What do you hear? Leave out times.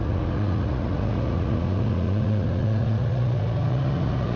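Yamaha inline-four motorcycle engine running under way. Its pitch holds steady.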